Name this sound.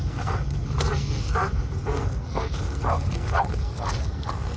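dog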